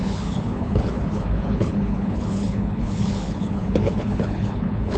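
Wooden rolling pin rolling out a round of soft dough on a floured wooden board: faint soft rubbing, with a couple of light knocks about three and a half seconds in, over a steady low hum.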